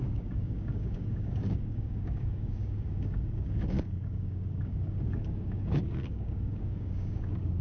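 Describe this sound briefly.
Ford F450 Super Duty's Power Stroke diesel engine, heard from inside the cab, running steadily at low speed.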